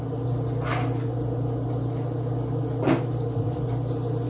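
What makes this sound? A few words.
seasoning shaker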